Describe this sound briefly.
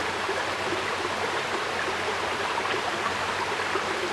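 Steady rush of a forest creek running over rocks.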